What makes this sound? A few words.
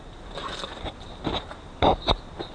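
bird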